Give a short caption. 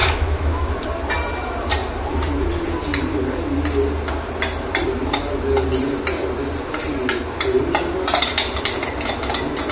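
A metal spoon scraping and tapping inside a stainless steel mixer-grinder jar, knocking ground almond powder out into a steel bowl: irregular clinks and scrapes.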